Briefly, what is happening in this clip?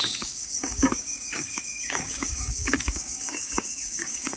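Steady high-pitched insect chorus.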